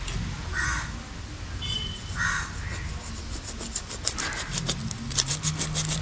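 A crow caws several times, about every two seconds. From about four seconds in, a knife cuts through the head of a kalava (azhuka) fish with quick sawing strokes.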